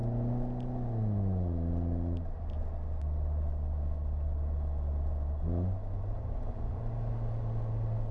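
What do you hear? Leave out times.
Mercedes-Benz SLK R170 engine with an aftermarket exhaust, heard from inside the cabin while pulling away at low speed. The revs climb and fall back several times as the automatic gearbox changes up.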